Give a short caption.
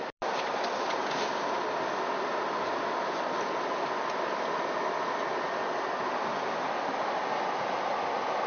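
Steady rushing hum of a double-decker coach's engine and ventilation.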